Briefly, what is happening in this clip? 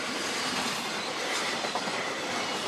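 Container wagons of a freight train rolling past: a steady rumble of wheels on rail with a clickety-clack over the rail joints.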